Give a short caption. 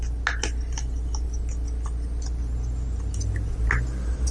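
Silicone pop-it fidget toy bubbles pressed through with fingertips, each giving a sharp little pop.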